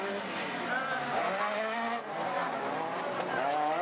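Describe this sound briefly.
Several autocross race cars' engines revving hard on a dirt track, overlapping, their pitch rising and falling as they accelerate and lift off through the corners.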